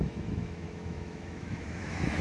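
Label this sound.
car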